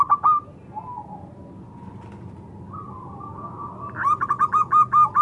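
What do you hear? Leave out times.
Zebra dove (perkutut) calling.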